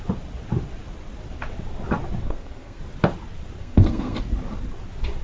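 Scattered small clicks and knocks of objects being handled on a table, with one louder, low thump a little after three and a half seconds in.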